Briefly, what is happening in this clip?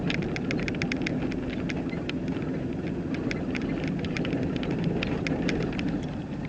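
A vehicle driving on a dirt road, heard from inside the cabin: a steady low road and engine rumble with many small ticks and rattles throughout.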